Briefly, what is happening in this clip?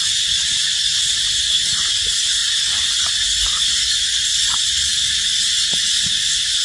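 Steady high-pitched hiss of an insect chorus, unbroken and even throughout.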